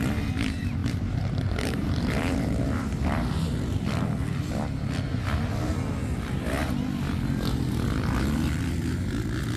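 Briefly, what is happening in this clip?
Motocross dirt bikes racing round a dirt track, their engines revving and changing pitch as they accelerate and pass.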